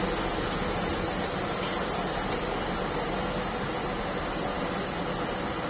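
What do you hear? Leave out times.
Bubble-remover autoclave for OCA screen lamination venting its pressurised chamber after being stopped: a steady hiss of escaping air.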